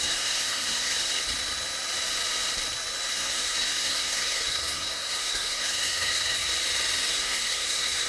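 Cordless drill running steadily, spinning a rubber nipple used as an eraser tip pressed against a rubber seal to rub off old double-sided adhesive tape. A constant motor whine with a high, even tone over a steady hiss.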